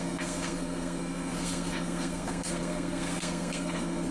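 A steady machine hum with a few light clicks and rustles as printed paper sheets are handled.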